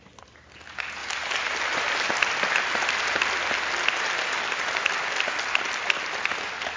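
Large audience applauding, a dense clatter of many hands that starts about a second in after a brief hush and begins to fade near the end.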